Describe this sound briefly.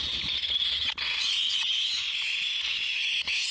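Kingfisher nestlings giving continuous harsh, rapidly pulsed, high-pitched begging calls.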